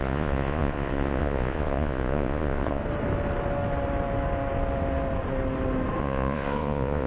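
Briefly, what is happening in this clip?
Inline-four 600-class sport bike engine running hard at highway speed under heavy wind noise. Its note climbs steadily.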